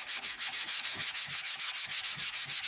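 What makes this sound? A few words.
sanding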